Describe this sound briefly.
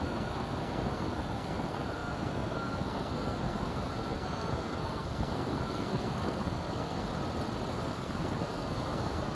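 Light airplane rolling fast down the runway: a steady rush of engine, propeller and wind noise, heard from an exterior-mounted camera. A faint whine underneath falls slowly in pitch.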